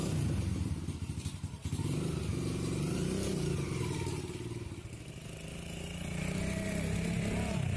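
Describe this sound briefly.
Motorcycle engine running and revving as the bike pulls away and rides, its pitch rising and falling with the throttle.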